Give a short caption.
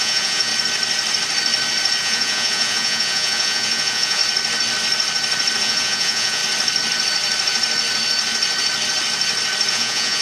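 Metal lathe: a few clicks.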